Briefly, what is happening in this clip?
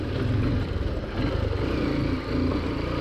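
Honda XR150L's single-cylinder four-stroke engine running as the motorcycle rides up a rough, rocky dirt track. The revs rise and drop several times with the throttle.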